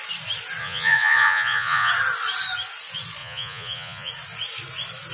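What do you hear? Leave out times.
Steady, pulsing chorus of insects such as crickets.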